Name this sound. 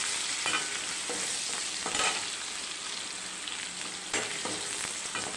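frying onions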